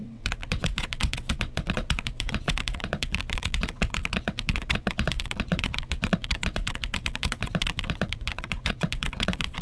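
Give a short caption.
Continuous fast typing on a Kzzi K75 Pro mechanical keyboard with Kzzi Momentary linear switches and PBT OEM-profile keycaps: a dense, unbroken run of keystroke clacks.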